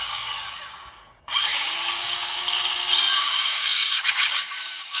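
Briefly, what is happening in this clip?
Ryobi cordless circular saw cutting through a wooden board.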